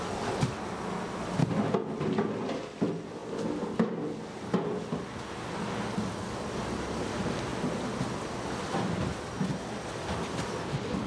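Plastic-wrapped packs of rice cakes lifted out of a cardboard box and set down on a wooden counter: knocks and rustles over a steady hiss, with the knocks mostly in the first half.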